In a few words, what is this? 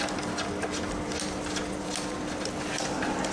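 brake caliper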